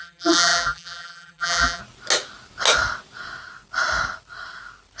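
A person's heavy, uneasy breathing close to the microphone, about one breath a second. Two sharp clicks about half a second apart come near the middle.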